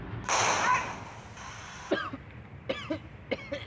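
A firecracker bang about half a second in, followed by a few short coughs from a person caught in the smoke.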